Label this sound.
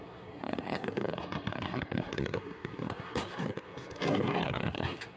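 machine hum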